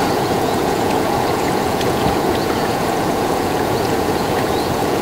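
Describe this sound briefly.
Steady rush of fast-flowing river water, with a few faint ticks.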